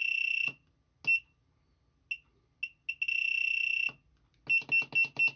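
Sealody SSA60 soldering station's key beeper sounding as its down button is pressed to lower the set temperature. A few short beeps are followed by two long beeps of about a second each, one near the start and one past the middle. Near the end comes a quick run of short beeps, about four a second.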